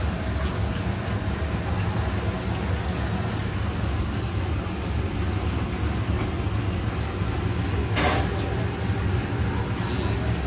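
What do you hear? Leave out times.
A steady low hum like a running ventilation fan, with a couple of sharp clicks and brief snatches of voices.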